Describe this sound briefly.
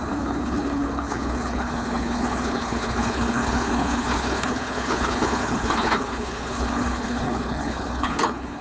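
Caterpillar 312 hydraulic excavator's diesel engine running under working load as it digs and loads, its pitch shifting as the hydraulics work. Scattered sharp knocks from the bucket and rocks come through now and then.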